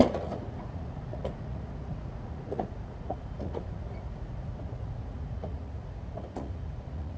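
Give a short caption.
Footsteps on a concrete driveway and a few knocks and clunks as a person climbs onto a Troy-Bilt Bronco riding mower.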